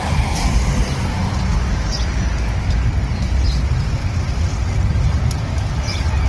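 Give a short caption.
City street traffic noise: cars passing close by over a steady low rumble.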